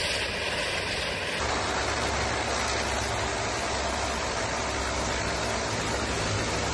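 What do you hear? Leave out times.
Canadair CL-415 water bombers' turboprop engines running on the ground during engine power checks, a steady loud noise.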